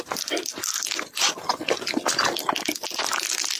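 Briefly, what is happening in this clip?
Close-miked chewing of food.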